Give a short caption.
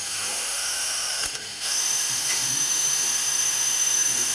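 Surgical power drill running steadily as it bores a screw hole in pelvic bone.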